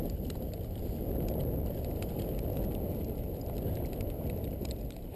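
Dog sled moving over packed snow: a steady low rumble from the runners on the trail and wind against the microphone, with scattered light clicks.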